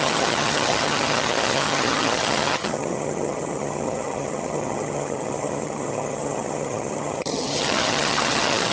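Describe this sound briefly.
Rocky mountain river rushing over boulders and stones, a steady full hiss of white water.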